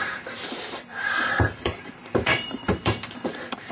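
A rubber playground ball being slapped by hand and bouncing on a hard floor in a rally, about six sharp impacts in the second half of the clip.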